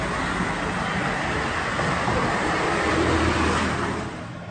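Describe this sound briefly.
A car passing on the street.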